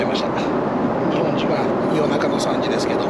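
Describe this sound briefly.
Steady in-flight cabin noise of a Boeing 777-300ER airliner, an even rush of engines and airflow, with faint voices underneath.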